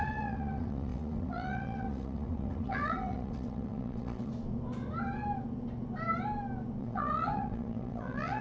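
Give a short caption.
Kitten mewing over and over.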